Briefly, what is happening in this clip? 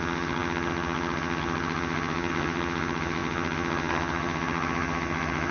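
Small stationary engine of a concrete mixer running steadily at an even speed while concrete blocks are being made.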